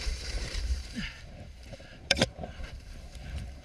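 Snowboard riding through deep powder: a steady hiss of snow against the board with wind rumbling on the microphone. A sharp knock a little past halfway.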